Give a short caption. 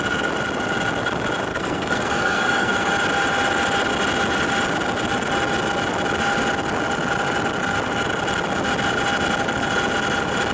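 Cabin noise of a CH-47J Chinook tandem-rotor helicopter in flight: a constant rush from the twin turboshaft engines and rotors.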